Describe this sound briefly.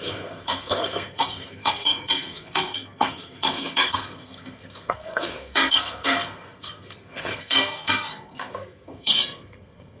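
Metal spoon scraping and clinking against a stainless steel plate, scooping up the last of the noodle sauce.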